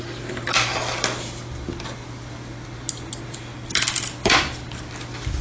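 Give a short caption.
Small plastic building bricks clicking and clattering against each other and a wooden tabletop as a brick puzzle box is handled and taken apart.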